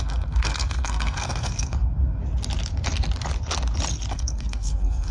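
A small clear plastic zip bag crinkling and rustling in the hands, with scattered faint ticks, as it is opened to take out the game coins inside.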